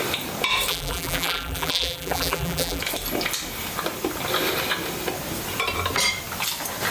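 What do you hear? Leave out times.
Close-miked mukbang eating sounds: a spoon and fork clinking and scraping on ceramic plates as food is gathered, with chewing throughout.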